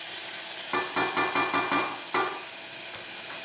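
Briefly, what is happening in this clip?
Onions, garlic and tomatoes sizzling as they fry in ghee in a stainless steel pot, with a metal spoon stirring and scraping against the pot.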